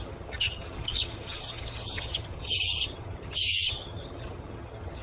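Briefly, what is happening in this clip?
Dry leaf litter rustling in short scratchy bursts as a Japanese macaque rummages through it with its hand.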